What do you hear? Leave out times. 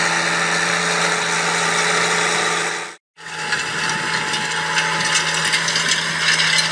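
Case IH Maxxum tractor running steadily under load while pulling a field cultivator through dry soil, with many small clicks and rattles from the implement over the engine note.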